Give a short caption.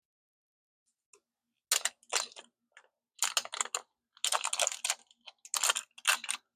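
Plastic film wrapper crinkling and tearing in bursts as it is peeled off a toy capsule ball.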